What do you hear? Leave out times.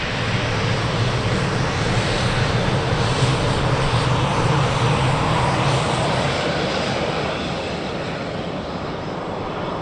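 Jet engines of an Airbus A320-family airliner running at low taxi thrust.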